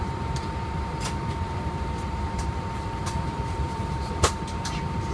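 Cabin noise in an Airbus A319 taxiing on IAE V2500 engines: a steady low rumble with a constant high hum over it. There are a few light clicks and one sharper knock a little past halfway.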